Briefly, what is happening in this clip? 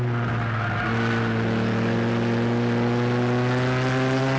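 Race car engine heard from inside the cockpit at racing speed. Its pitch climbs steadily on each straight and drops off into each turn, several times over, as the car laps a short oval.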